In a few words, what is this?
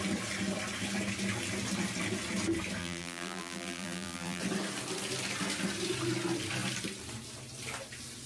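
running water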